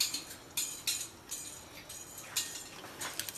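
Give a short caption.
Okra frying in hot oil in a clay pot: irregular crackling and spattering pops over a faint high sizzle.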